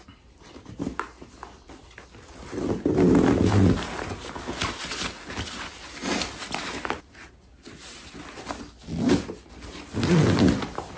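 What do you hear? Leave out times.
Hiking backpack being closed up by hand: nylon fabric rustling and short rasping pulls in several spells.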